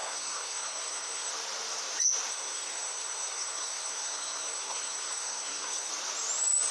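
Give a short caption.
Eye-ring lovebird giving short, shrill chirps.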